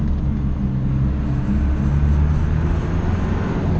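Mazda T4000 truck's engine running as it drives along unladen, a steady low drone with road noise, heard from inside the cab.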